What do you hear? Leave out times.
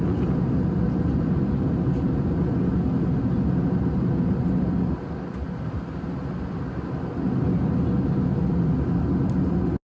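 Steady cabin noise of an Airbus A380 in cruise, heard from a window seat.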